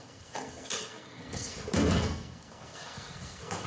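Metal stools knocked about and set down on a stage floor as several people drop to sit on the floor: a few sharp knocks, with the loudest thump about two seconds in.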